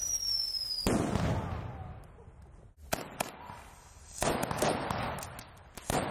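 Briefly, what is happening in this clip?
Ground fireworks going off in a string of short bursts: hissing and crackling, two thin whistles that fall slightly in pitch, and a few sharp bangs.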